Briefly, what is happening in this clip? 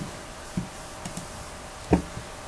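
Plastic clips of an LED TV's frame clicking as a screwdriver pries along its edge: a few light clicks.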